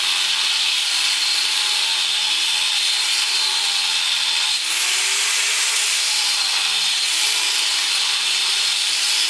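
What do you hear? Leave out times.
Angle grinder cutting a chamfer into a steel crankshaft along a cracked, welded joint, with a loud, steady grinding noise.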